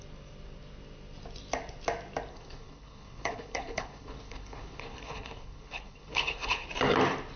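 Knife and fork cutting through a crispy panko-crumbed chicken breast on a ceramic plate: scattered clicks and crunches of the crust and of cutlery touching the plate, with a louder run of crunching and scraping near the end as the knife goes through.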